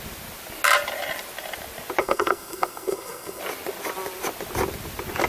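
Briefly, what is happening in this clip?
Scattered sharp plastic clicks and knocks from screwdriver work on a bread maker's lid hinge.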